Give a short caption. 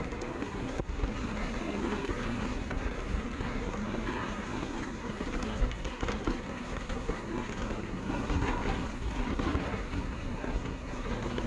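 Mountain bike riding down a dirt trail: continuous rushing wind on the microphone over the rolling and rattling of the bike.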